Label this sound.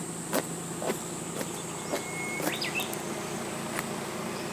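footsteps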